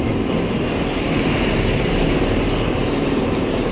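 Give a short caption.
Metal lathe running at a steady speed while its tool cuts a steel sliding-gate wheel part, chips curling off the cut. A continuous, even machine hum with a low drone underneath.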